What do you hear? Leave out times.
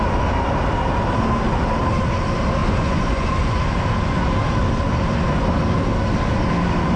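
Steady wind rumble and road noise while riding a Super73 ZX electric bike in traffic, with a steady whine that drifts a little in pitch.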